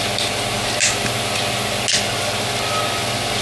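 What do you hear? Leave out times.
Scattered clicks, taps and light scrapes of hands handling a plastic laptop battery pack and its cylindrical 18650 lithium cells, with a steady faint hum underneath.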